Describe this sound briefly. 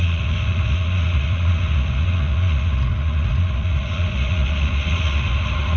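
Vehicle engine running steadily at cruising speed, a loud low hum under heavy wind rush on the microphone.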